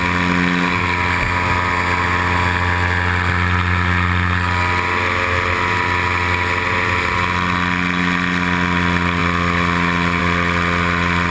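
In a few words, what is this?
paramotor engine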